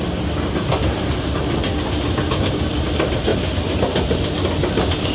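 Escalator running: a steady mechanical rumble with scattered clicks and clacks.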